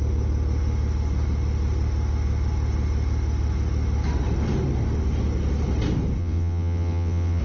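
Tractor engine running steadily, powering a New Holland 853 round baler while its tailgate is lowered shut. There are a couple of light knocks about four and six seconds in.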